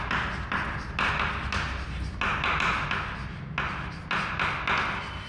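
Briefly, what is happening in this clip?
Chalk writing on a chalkboard: an irregular run of short scratching strokes and taps as letters are written.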